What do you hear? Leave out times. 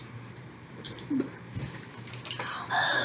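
Popping candy crackling in a mouth, heard as scattered faint clicks.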